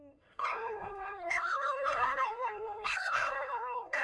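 Puppy howling and whining in long, wavering, high-pitched calls, starting about half a second in, with a brief break near three seconds.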